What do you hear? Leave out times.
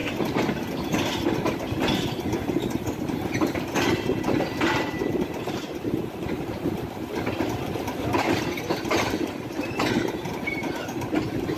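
Passenger train coaches rolling through a station yard, heard from an open coach window.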